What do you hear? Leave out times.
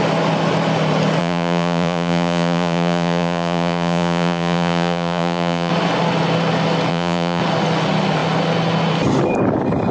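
Large crawler bulldozer's diesel engine running steadily under load.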